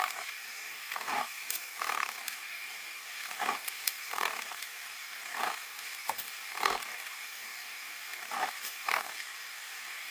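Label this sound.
fan blades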